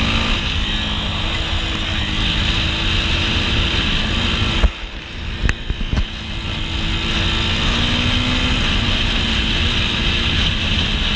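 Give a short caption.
Dirt bike engine running under way, its pitch rising and falling as the rider works the throttle.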